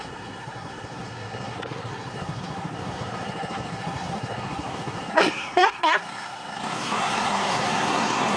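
Small motor scooter engines idling, then running louder and higher as the scooters pull away about six and a half seconds in.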